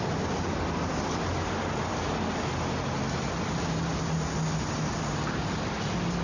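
Steady urban background noise of distant road traffic, with a low hum that swells twice in the second half.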